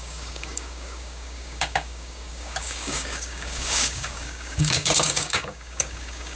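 Screwdrivers being picked up off a workbench: a few light clicks, then a quick, loud run of sharp clicks and knocks about four and a half seconds in, over a steady low hum.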